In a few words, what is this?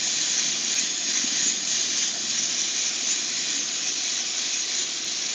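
airbrush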